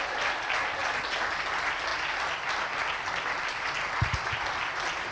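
Congregation applauding steadily, with a brief low thump about four seconds in.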